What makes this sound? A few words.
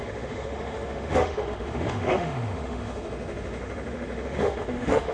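motorcycle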